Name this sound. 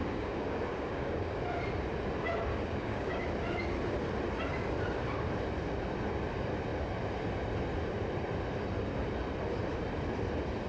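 freight train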